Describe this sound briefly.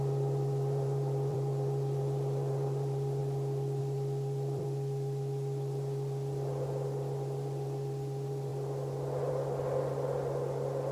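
Singing bowl ringing on after a strike: a strong, low, steady tone with fainter overtones above it that slowly fade out.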